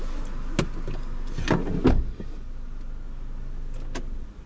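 Car running while parked, heard from inside the cabin, with a few sharp clicks and a heavier thump about two seconds in. The steady running stops about four and a half seconds in, as when the engine is switched off.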